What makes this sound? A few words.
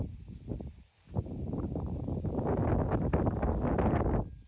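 dry grass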